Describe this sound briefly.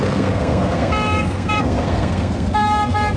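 Vehicle horn honking in short toots.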